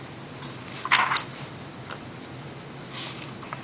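Pages of a paperback book rustling as they are handled and turned: three short, soft swishes, with a small click near the end.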